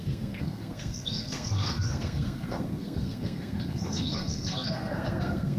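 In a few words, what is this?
bird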